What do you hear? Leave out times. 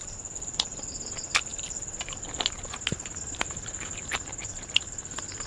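Close-up eating sounds of a person eating rice and curry by hand: wet chewing with sharp, irregular lip-smacking clicks, and fingers scraping rice across a steel plate. A steady high-pitched whine runs underneath.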